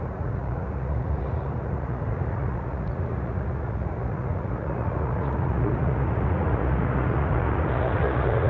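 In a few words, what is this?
jet airliner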